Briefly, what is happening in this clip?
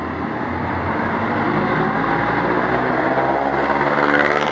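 Classic and modern rally cars driving past along a street: a steady din of engines and traffic.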